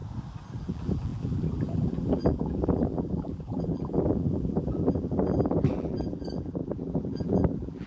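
Wind buffeting the microphone: a loud, irregular low rumble that gusts throughout, with faint high ticks in the middle and later on.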